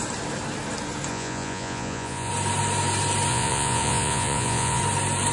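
Steady hum and hiss of food cooking on a cast-iron griddle over a gas hob. About two seconds in, the sound cuts to a slightly louder, deeper hum with a faint steady high tone.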